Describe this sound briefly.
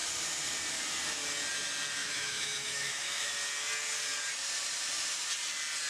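Electric angle grinder with an abrasive disc shaping monkeypod wood: a steady motor whine over a grinding hiss.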